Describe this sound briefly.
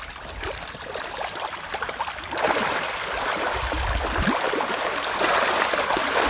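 Shallow river water rushing and splashing, churned up by a crowd of pink salmon thrashing in the shallows.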